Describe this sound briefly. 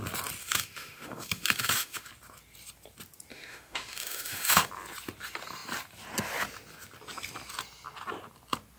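Plastic blister and cardboard backing of a marker package being worked open by hand: faint, irregular crinkling, crackling and small tearing sounds.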